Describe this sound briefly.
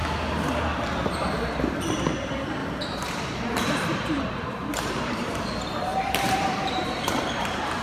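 Badminton hall sounds: scattered sharp racket hits on shuttlecocks and brief high squeaks of court shoes on the floor, with voices in the background.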